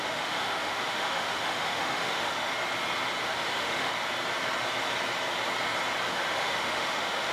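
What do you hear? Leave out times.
JR Shikoku Kiha 32 diesel railcar standing at the platform with its diesel engine idling: a steady hum made up of several held tones.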